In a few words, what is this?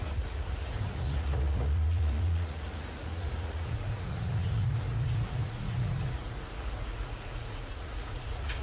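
water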